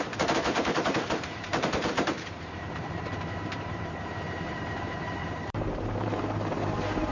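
Helicopter door-mounted machine gun firing two rapid bursts, separated by a brief gap, over the first two and a half seconds. A steady hum follows. Near the end a helicopter's rotor beats low and fast.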